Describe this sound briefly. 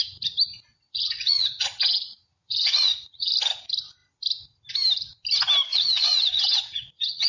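House sparrows chirping.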